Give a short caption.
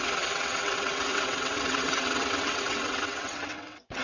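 Bench drill press running and boring holes in an aluminium plate: a steady whir of motor and bit cutting.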